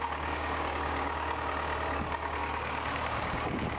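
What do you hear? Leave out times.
1967 Farmall 504's four-cylinder diesel engine idling steadily.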